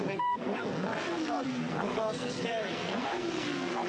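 Several racing motorcycle engines running and being revved at once, their pitches rising and falling over one another, with a short steady high tone about half a second in.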